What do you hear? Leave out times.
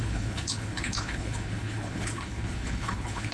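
Jindo mix dog chewing a small hard treat.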